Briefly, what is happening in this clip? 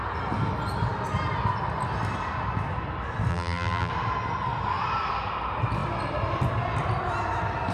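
Volleyballs struck and bouncing on a hardwood gym floor, short sharp smacks scattered through a steady din of echoing gym noise and players' voices in a large hall.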